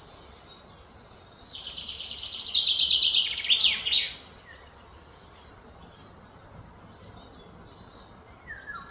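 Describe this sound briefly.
Birds calling outdoors.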